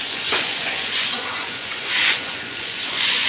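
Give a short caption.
Water spraying hard from a hose onto cattle: a steady hiss that swells and eases several times as the spray moves over the animals.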